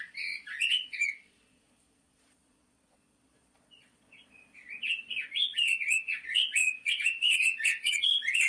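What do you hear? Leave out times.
Red-billed leiothrix (Pekin robin) singing continuously in three bouts of fast, warbling, chattering notes.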